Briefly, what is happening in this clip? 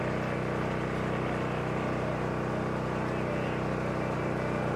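Steady drone of an engine running at an even speed, a hum of several fixed tones that never changes.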